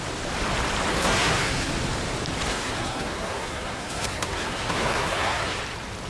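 Surf washing on a pebbly shore, an even rush that swells about half a second in and again about four and a half seconds in.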